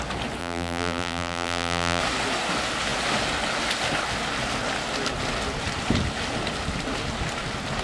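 Dragon's Mouth Spring, a Yellowstone hot spring, churning: hot water surging and sloshing in the mouth of its cave as steam vents out, a steady rough wash with a louder low surge about five and a half seconds in.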